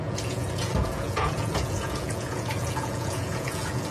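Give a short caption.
Kitchen tap running into a stainless steel sink in a steady stream.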